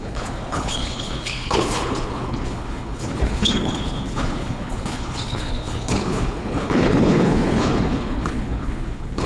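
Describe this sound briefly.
A tennis ball being bounced and struck with racquets during play on an indoor hard court, a string of sharp hits with short shoe squeaks between them, echoing in a large hall.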